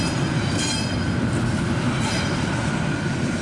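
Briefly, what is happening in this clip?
CSX intermodal train's cars rolling past with a steady low rumble, their wheels squealing in several high, shifting tones that come and go. The squeal is wheel flanges grinding through the curve off the wye onto the main track.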